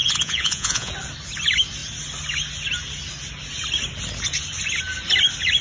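Caged budgerigars chirping: many short, high chirps scattered throughout, a few louder clusters among them, over a low steady hum.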